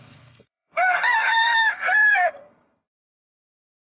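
A rooster crowing once, a full cock-a-doodle-doo of several notes ending on a longer held note, lasting about a second and a half. It is a morning sound cue that marks the jump to the next day.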